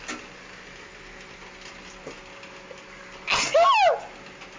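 A person sneezing once, loudly: a sudden burst that ends in a short falling vocal tone.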